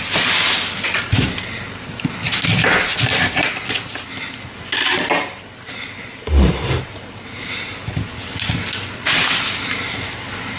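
Irregular knocks, taps and rustling of kitchen prep: a head of broccoli being handled and broken into florets on a plastic cutting board, with a couple of heavier thumps about a second in and again past the middle.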